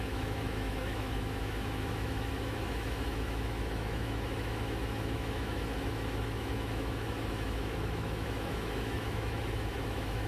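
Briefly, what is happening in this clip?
Cessna 172's piston engine and propeller running steadily, heard from inside the cabin on final approach.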